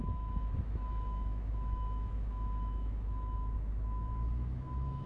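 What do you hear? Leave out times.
JLG 150HAX boom lift's motion alarm beeping, an even, steady series of short high beeps that goes on the whole time, over a loud low rumble of wind on the microphone.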